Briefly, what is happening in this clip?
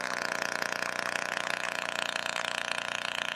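Giant-scale model Spitfire's 3W-55 single-cylinder two-stroke petrol engine running steadily, its pitch wavering up and down with throttle changes as the model taxis.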